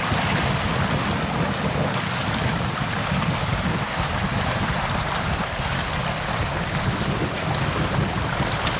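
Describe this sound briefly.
Steady wind buffeting the microphone over a continuous wash of water, with a low rumble underneath.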